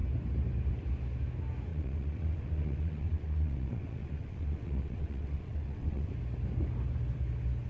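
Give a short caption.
The Garinko-go III icebreaker's engine and drive droning in a steady low rumble as the boat pushes slowly through drift ice.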